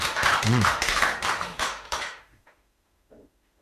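Hands clapping in a quick, even run of sharp claps that fades out a little over two seconds in, leaving only faint small sounds.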